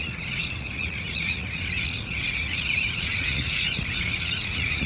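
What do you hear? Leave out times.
A large flock of elegant terns calling together.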